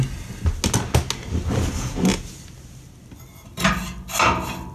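Steel secondary air tube clinking and scraping against the firebox's metal as it is worked loose at an angle, then two sharp metal knocks near the end, the second one ringing.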